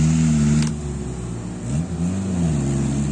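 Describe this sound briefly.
Suzuki Vitara 4x4 engines revving up and down as they climb an off-road forest trail.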